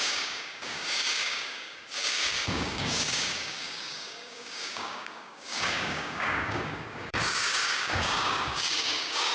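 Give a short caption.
Heavy rope being swung and whipped, a series of sharp swishing strokes with sudden starts, each fading out in the echo of a large, bare room.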